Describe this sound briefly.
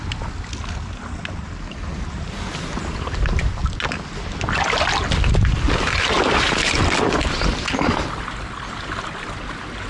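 Irregular splashing and sloshing of hands in shallow creek water as a brown trout is held in the current and let go, with bursts of water noise coming and going.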